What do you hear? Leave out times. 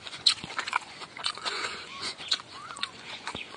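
A person chewing and crunching mouthfuls of rice and grilled pork close to the microphone, with irregular soft clicks and rustles as fingers mix the food on a banana leaf.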